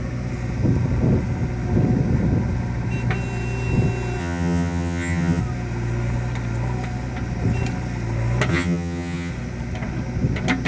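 JCB 3DX backhoe loader's diesel engine running steadily under hydraulic load as the backhoe digs soil and swings a bucketful over to a tipper truck. Metal clunks come from the boom and bucket, the loudest about eight and a half seconds in, after which the engine note drops. A brief thin hydraulic whine is heard early in the swing.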